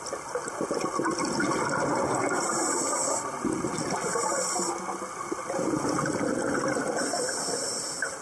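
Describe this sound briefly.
Scuba diver breathing through a regulator underwater.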